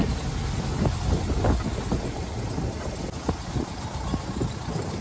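Open dune buggy driving over bare rock: a steady low rumble of engine and ride, with scattered knocks and rattles from the bumpy surface.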